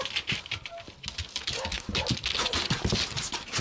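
Dogs' claws scrabbling and clicking rapidly on a wooden board platform, with low thumps of paws and bodies and a few brief dog whimpers.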